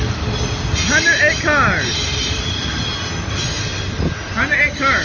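CSX double-stack intermodal freight train rolling past, a steady rumble of wheels on rail, with thin high wheel squeals about half a second in.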